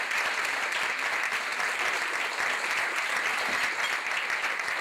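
Audience applauding, a steady, loud clapping.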